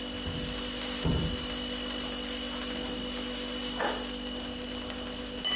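Steady electrical hum, with a few soft knocks and a sharp clink near the end.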